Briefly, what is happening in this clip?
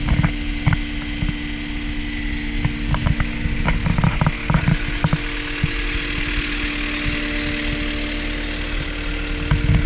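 Caterpillar 259D compact track loader's diesel engine idling steadily as an even hum.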